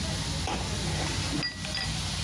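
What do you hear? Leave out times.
Chicken, scallops and steak sizzling on a hot hibachi griddle, a steady hiss, with four or so sharp metal clinks and taps over it.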